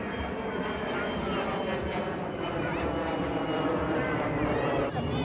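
An airplane passing overhead, a steady engine drone with a high whine that slowly grows louder, over the chatter of a beach crowd.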